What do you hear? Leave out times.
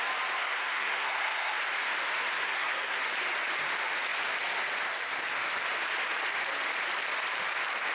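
Large audience clapping steadily in a standing ovation.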